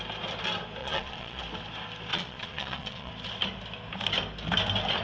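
Excavator bucket scraping and crunching through demolition rubble of broken concrete, foam blocks and dirt, with irregular sharp cracks, over the steady running of the machine's engine.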